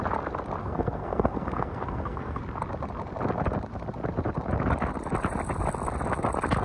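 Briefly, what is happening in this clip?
Wind buffeting a phone's microphone held out the window of a moving car: a loud, gusting rush.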